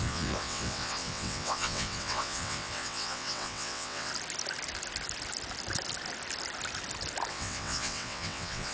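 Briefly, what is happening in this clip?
Spring water falling in a thin stream into a pond, a steady trickle and splash with scattered small drips.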